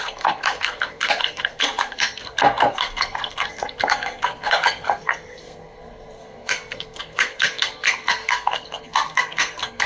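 Metal spoon clinking rapidly against a glass bowl while beating eggs, about four to five taps a second, with a short pause about five and a half seconds in.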